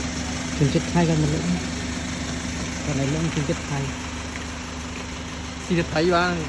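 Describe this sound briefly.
A steady mechanical hum with one constant low tone, like an idling engine, under short bits of speech.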